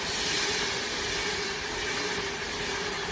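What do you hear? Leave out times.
Class 390 Pendolino electric train running through a station at speed.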